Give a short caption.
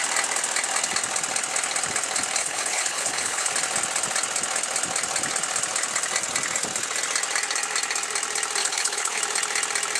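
Chevrolet 6.5L V8 diesel engine idling with a fast, light knocking, which the owner takes for a valve or rocker arm needing adjustment.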